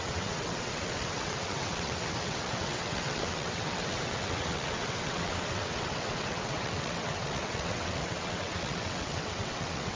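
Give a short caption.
Steady rushing roar of a fast river's whitewater rapids.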